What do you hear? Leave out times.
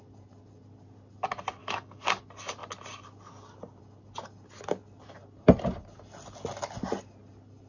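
Hands handling drink cartons and packaging on a tabletop: clicks and light scrapes, two sharp knocks as cartons are set down.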